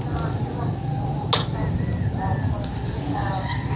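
Night insects chirring steadily in a high-pitched chorus, with one sharp click about one and a half seconds in.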